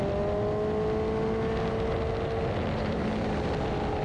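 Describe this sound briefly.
BMW S1000RR inline-four engine pulling on the road, its revs climbing and dropping several times as the throttle opens and closes.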